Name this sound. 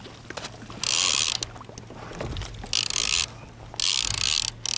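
fishing reel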